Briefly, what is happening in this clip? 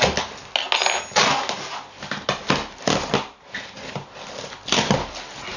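A cardboard parcel being opened and unpacked by hand: irregular tearing, rustling and crinkling of cardboard and packing material, with knocks and clatter as the contents are handled.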